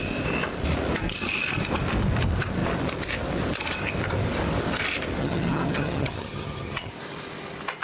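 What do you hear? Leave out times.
Metal-on-metal clanks and knocks of heavy tank drive parts being handled and fitted.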